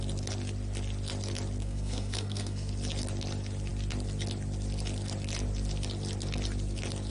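Campfire crackling: irregular small pops and snaps over a steady low hum.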